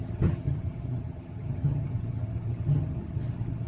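Three dull knocks, the loudest about half a second and three seconds in, as a silicone spatula and stainless steel bowl are handled while cream cheese is mixed. A steady low hum runs underneath.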